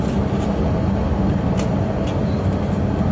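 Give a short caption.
Dry red onion skin crackling in scattered crisp clicks and snaps as gloved hands peel it.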